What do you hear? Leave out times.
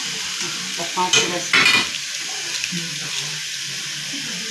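Wooden spoon stirring and scraping in a small aluminium saucepan on a gas stove, with several sharp clinks and knocks of cookware.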